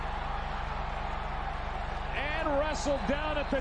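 Televised football broadcast audio: steady stadium crowd noise, with a commentator's voice coming in after about two seconds.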